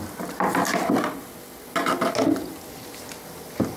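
Handling noise from a plastic gripper guard, cut from square PVC downpipe, being worked and lifted off a carpet gripper strip. There are two short runs of scraping clicks, about half a second in and again at two seconds, and a single brief knock near the end.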